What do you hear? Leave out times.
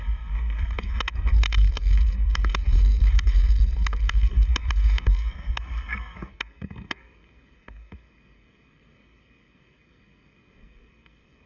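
Bicycle-mounted camera shaking and rattling as the bike rolls over rough paving.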